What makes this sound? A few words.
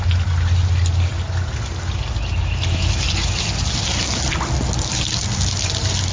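garden hose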